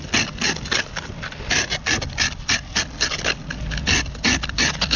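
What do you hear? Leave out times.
Hand-held ice scraper rasping a layer of ice off a car windshield in quick, repeated short strokes.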